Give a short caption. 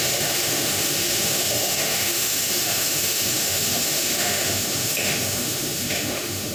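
Water poured into hot roasted semolina (suji) and vegetables in a pan, sizzling while a spatula stirs it, as water goes in for upma.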